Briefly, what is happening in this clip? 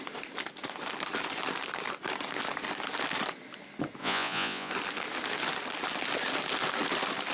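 Thin plastic postal mailing bag crinkling and rustling as it is handled and pulled open by hand.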